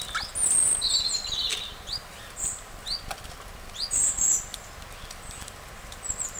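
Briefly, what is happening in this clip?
A white duck and a female mallard feeding from a metal trough, their bills clicking and rattling against the metal and grain in scattered bursts, with short high chirps of small birds throughout.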